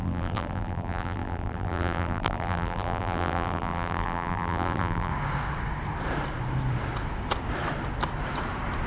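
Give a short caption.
Bicycle ridden at speed along a sidewalk.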